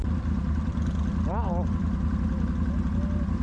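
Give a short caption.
ATV engines running.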